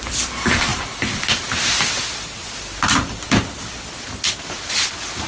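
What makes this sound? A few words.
handling noise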